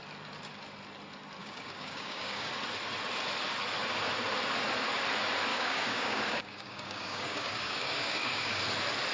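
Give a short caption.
Trix Express H0 model train running on the layout track: a steady whirr of its motor and metal wheels rolling on the rails, swelling louder as the train comes close.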